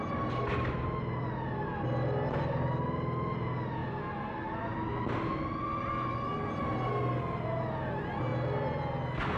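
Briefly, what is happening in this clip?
A wailing siren.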